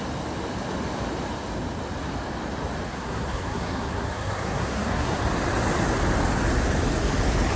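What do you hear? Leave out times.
A vehicle driving through the deep water of a ford, its engine rumbling under the hiss of displaced water.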